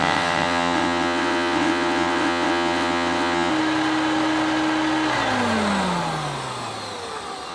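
Hoover Concept One U4219 upright vacuum cleaner's motor spinning up within a second to a steady, noisy whine, running for about five seconds, then switched off and winding down with falling pitch. On this first test run it sounds okay.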